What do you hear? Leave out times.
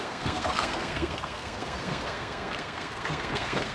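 Seawater sloshing and splashing close by, in uneven surges.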